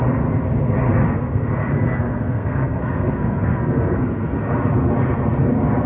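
Jet airliner flying low overhead, its engines a steady, even rushing noise with a faint high whine.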